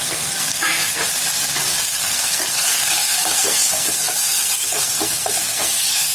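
Onions and tomatoes frying with freshly added spice powders, sizzling in hot oil in a stainless steel pot as they are stirred, with a string of light knocks and scrapes on the pot during the stirring.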